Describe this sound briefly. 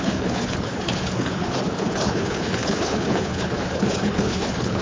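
Replica of Cugnot's steam fardier running: a steady mechanical rumble and hiss with a constant low hum, and scattered knocks from its drive and wheels.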